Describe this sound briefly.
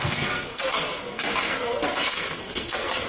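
Broken masonry, glass and debris clinking and clattering, with a string of irregular sharp knocks and scraping sounds.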